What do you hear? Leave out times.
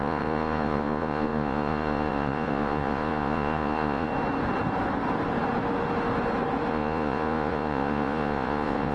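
Tobu 30000 series electric train running at speed, heard from inside the car: a steady rumble of wheels on rail with a few light knocks, over several steady high whine tones from the traction motors and drive.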